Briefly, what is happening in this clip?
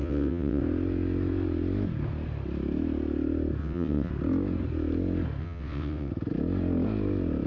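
Dirt bike engine being ridden hard off-road, its pitch rising and falling over and over as the throttle is worked, with rattling and knocks from the bike over rough ground.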